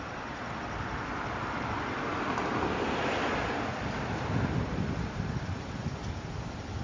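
Street traffic noise, a passing vehicle swelling and fading about three seconds in, followed by gusty wind rumbling on the microphone in the second half.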